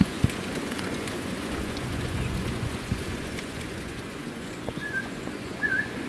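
Steady rain pattering on leaves and a wet surface, with two sharper drop taps about half a second in. A few short bird chirps come in the second half, followed by a longer whistled note near the end.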